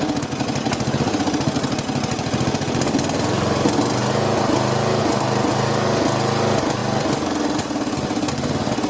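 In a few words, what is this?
lawn mower engine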